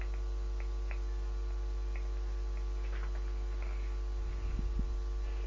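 A steady low hum with a few faint, scattered clicks, and a soft low bump about four and a half seconds in.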